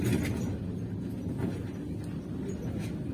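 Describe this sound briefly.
Cabin noise of a MAZ-203 trolleybus on the move: a steady low rumble.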